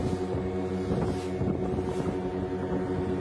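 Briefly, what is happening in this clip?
Outboard motor of a small wooden boat running steadily under way, with water rushing past the hull and wind on the microphone.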